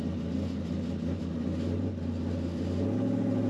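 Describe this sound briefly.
Vehicle engine running steadily on the road.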